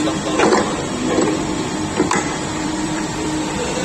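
Metal clinks and knocks as the clutch bell of a Honda PCX scooter's CVT is fitted onto its shaft: a quick cluster of knocks under a second in, then one sharper clank a little after two seconds, over a steady low hum.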